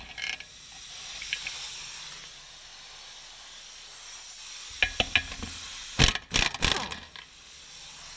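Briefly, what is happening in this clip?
Air impact wrench rattling off the brake chamber mounting nuts in short bursts, with metallic clanks between, over a steady hiss of air.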